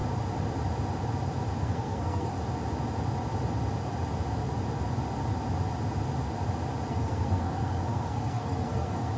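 Steady low rumbling noise of a car on the move, like road and tyre noise heard inside the cabin, even throughout with no engine note standing out.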